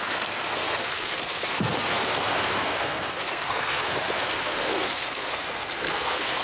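Kayak paddles splashing and water sloshing as several kayaks are paddled, with one short thump a little over one and a half seconds in.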